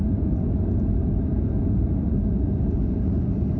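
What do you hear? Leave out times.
Steady low rumble of a Ryanair Boeing 737 heard from inside the cabin as it rolls along the runway after touchdown: engine noise and tyres on the runway, with a faint steady hum above it.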